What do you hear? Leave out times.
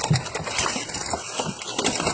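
Freshly caught fish flapping and slapping against the wooden planks of a small boat: irregular knocks and slaps.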